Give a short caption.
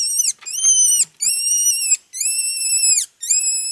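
Newborn mink kit crying while held in a hand.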